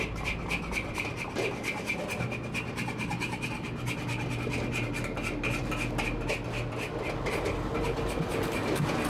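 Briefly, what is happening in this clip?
Metal spatula scraping and clanking against a wok while mee goreng mamak is stir-fried: rapid ringing metal strikes throughout.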